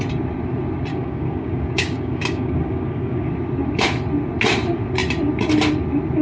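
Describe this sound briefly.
Popcorn kernels starting to pop in coconut oil inside a foil-covered pot.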